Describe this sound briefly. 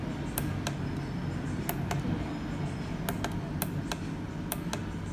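Keypad buttons on a ZKTeco SC103 card-reader terminal being pressed one after another, a short sharp click with each press, about a dozen in all and often in quick pairs.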